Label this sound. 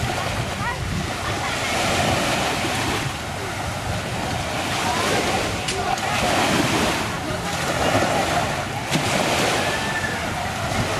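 sea waves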